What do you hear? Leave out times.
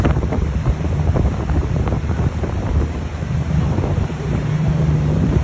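A boat under way: its engine runs with a steady low hum beneath the noise of the wake churning behind the stern, with wind on the microphone.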